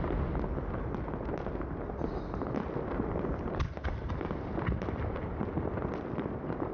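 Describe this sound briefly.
Aerial fireworks display.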